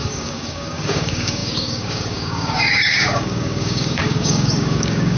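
A white cockatoo gives one short squawk about halfway through, followed about a second later by a single sharp tap.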